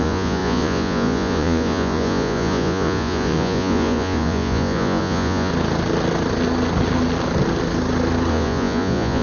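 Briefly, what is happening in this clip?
Bell 407 helicopter running on the ground, its single turboshaft engine giving a steady high whine under the low beat of the turning four-blade main rotor.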